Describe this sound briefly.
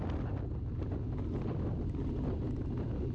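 Harley-Davidson V-twin motorcycles running.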